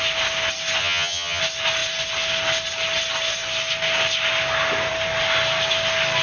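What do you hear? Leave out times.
Vacuum cleaner running steadily with a constant whine, its hose nozzle sucking at a car's brake assembly. The nozzle scrapes and rubs now and then against the metal parts.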